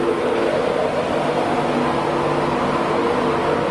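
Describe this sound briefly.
Diesel train engines idling steadily at a station, a constant hum made of several held tones over a rumble.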